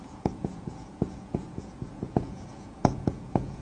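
Marker writing on a whiteboard: an irregular run of short ticks and strokes as a word is written out.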